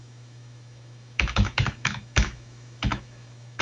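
Computer keyboard being typed on, faintly: about seven separate keystrokes at an uneven pace, starting about one and a half seconds in after near silence.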